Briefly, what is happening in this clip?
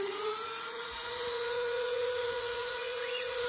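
Powerplus X1340 rotary multitool with a sanding drum spinning up to a steady high whine and sanding out a rough drilled hole in a 3D-printed plastic part.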